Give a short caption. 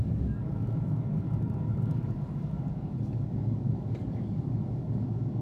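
Airliner cabin noise inside an Airbus A330-300 in flight: a steady low rumble of engines and airflow.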